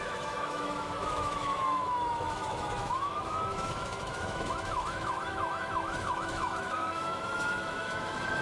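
Ambulance siren in a slow wail, falling and then rising in pitch. About four and a half seconds in it switches to a rapid yelp of roughly three sweeps a second for two seconds, then returns to the slow wail. Heard from inside the moving ambulance, with the vehicle's road rumble underneath.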